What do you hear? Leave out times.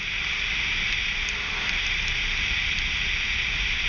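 Sport motorcycle cruising on a wet road: a steady rush of wind and road hiss.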